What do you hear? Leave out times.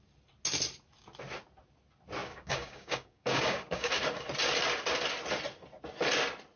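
Clear plastic bag holding a plastic model-kit sprue being handled, crinkling and rustling in short irregular bursts.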